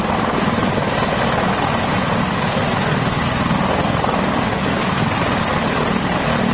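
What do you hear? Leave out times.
Helicopter rotor and turbine engines running steadily: a continuous dense rush with a faint, steady high-pitched whine.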